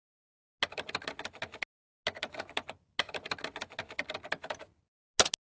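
Computer keyboard typing: rapid key clicks in three quick runs with short pauses between them, then one louder single keystroke near the end.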